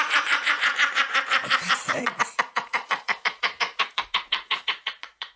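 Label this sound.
laughter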